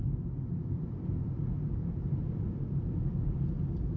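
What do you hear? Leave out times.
Steady low rumble of a car's engine and tyres, heard from inside the cabin as it drives slowly along a winding road.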